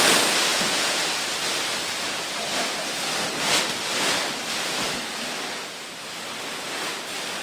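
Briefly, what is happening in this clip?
Heaps of thin plastic bags rustling and crinkling as they are pushed along the floor and gathered up in armfuls.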